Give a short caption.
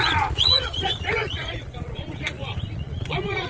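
People shouting and whooping as racehorses gallop on a dirt track, over a steady low thumping rumble.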